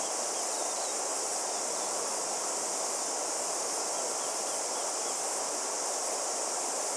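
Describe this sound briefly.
Loud, steady, high-pitched chorus of cicadas over the even rush of a shallow flowing river.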